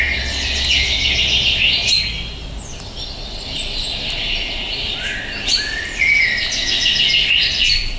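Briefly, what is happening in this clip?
A songbird singing in three long phrases of quick chirps and trills.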